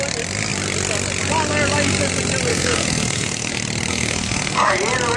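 ATV engine idling steadily under a general hiss of crowd noise, with people's voices talking briefly about one and a half seconds in and again near the end.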